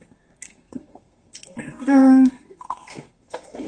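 Close-up chewing and crunching of a strawberry-creme Oreo sandwich cookie, with scattered crisp crackles and mouth sounds. About two seconds in comes a short, steady hummed "mmm" of enjoyment, the loudest sound.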